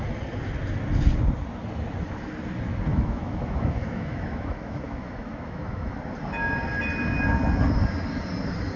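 Bombardier Flexity 2 tram approaching and running past on street-level track, with a steady rumble of wheels and motors that grows loudest as it passes. A brief high warning tone sounds about six and a half seconds in.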